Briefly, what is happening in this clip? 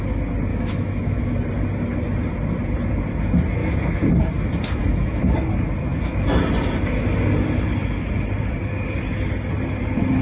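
Interior of a Mark 4 passenger coach behind a Class 91 electric locomotive, running on the line: a steady low rumble and hiss of wheels on rail.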